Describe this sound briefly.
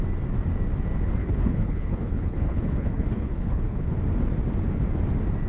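Motorcycle riding at speed: wind rushing over the camera microphone and the engine running steadily beneath it, with a faint high whine that comes and goes.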